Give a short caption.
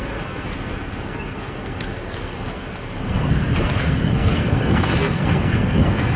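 Outboard motor of an inflatable rescue boat heard faintly across open water.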